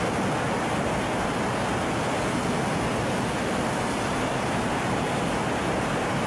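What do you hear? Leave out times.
Whitewater rushing over a standing river wave: a steady, loud rush of churning water that does not let up.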